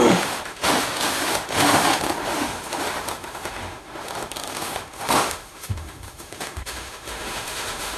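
Plastic mailer bag crinkling as it is torn open and handled, with one sharper, louder crackle a little past halfway.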